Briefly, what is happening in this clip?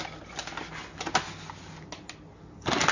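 Dried cranberries being added to a salad bowl: scattered light clicks and rustles.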